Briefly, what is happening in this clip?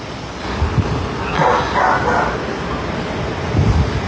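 Dogs barking a few short times, faintly, with a low rumble a little later.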